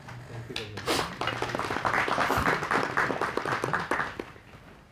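Small audience applauding: a burst of hand clapping that builds about a second in and dies away after about four seconds.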